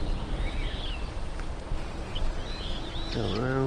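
Wind buffeting the microphone in a constant low rumble, with small birds chirping briefly several times. A person's voice comes in near the end.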